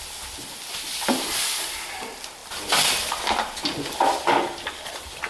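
Hay rustling with irregular knocks as hay is pushed and packed down into a metal goat hay feeder with a PVC pipe.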